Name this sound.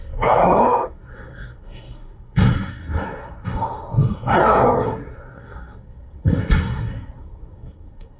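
breathing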